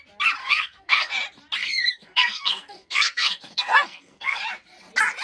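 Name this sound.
dog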